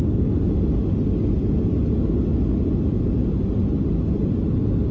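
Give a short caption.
Cabin noise of a Boeing 737 on its landing rollout.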